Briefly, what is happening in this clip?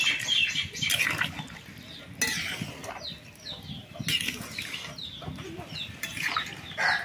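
Domestic chickens clucking.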